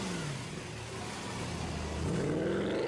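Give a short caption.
Mercedes-AMG car engine accelerating hard.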